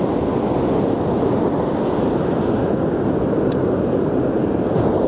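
Steady surf breaking on a sandy beach, with wind buffeting the microphone.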